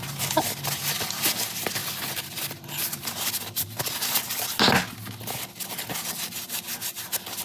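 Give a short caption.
Blue paper shop towel rubbing and wiping over oiled monkey wrench parts.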